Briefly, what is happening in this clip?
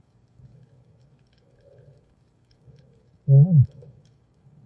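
Underwater sound heard through a camera's housing: a faint low hum with sparse, scattered ticks.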